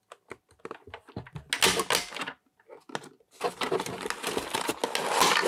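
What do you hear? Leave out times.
Unboxing a toy coffee maker: cardboard box flaps and packaging scraped and rustled, and hard plastic toy parts knocked and set down on a table. The sounds come in irregular bursts with short silent gaps.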